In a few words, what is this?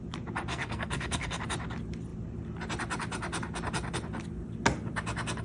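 scratch-off ticket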